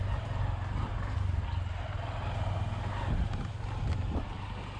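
Motorbike engine running as the bike rides a rough dirt track, with a steady low rumble and noise from the ride. A couple of sharp knocks come from the bumpy ground about three and four seconds in, and the sound eases a little near the end.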